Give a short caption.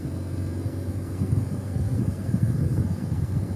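Vehicle driving: engine and road noise as an uneven low rumble.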